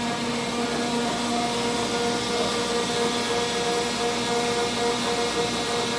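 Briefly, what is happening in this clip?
Landis plain cylindrical grinder running under power: a steady machine hum with several steady tones over an even noise.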